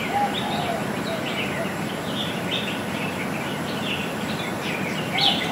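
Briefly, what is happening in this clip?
Many small birds chirping continuously, with a few lower, short calls now and then, over steady outdoor background noise.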